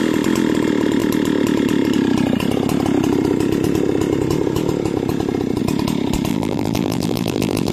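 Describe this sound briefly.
Muffler-modded big-bore clone chainsaw with a 90 cm bar, running at full throttle through a large hardwood log, its note wavering under load.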